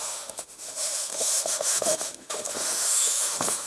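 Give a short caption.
Hands rubbing and smoothing damp, Mod Podge–glued paper flat onto a binder cover, a dry brushing rub over the paper.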